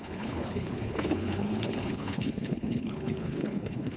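Small Perodua hatchback's engine running steadily as the car manoeuvres at low speed on grass.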